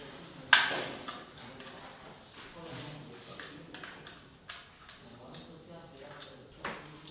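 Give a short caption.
Small clicks and taps of 3D-printed plastic parts being handled and bolted together.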